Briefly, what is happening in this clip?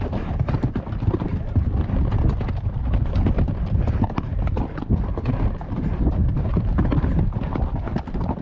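Horses walking on a rocky desert trail, their hooves clip-clopping in a dense run of strikes over a steady low rumble.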